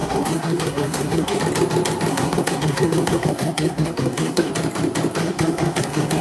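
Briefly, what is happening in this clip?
CNY portable computerized embroidery machine stitching a design: a steady, rapid run of needle strokes.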